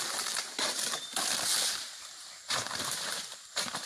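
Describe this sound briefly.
Oil palm fronds being chopped and cut away by hand.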